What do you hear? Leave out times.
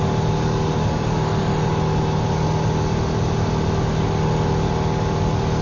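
Cessna 172's piston engine and propeller running steadily in flight, heard loud from inside the cabin: a constant low drone with a few fixed tones above it and no change in speed.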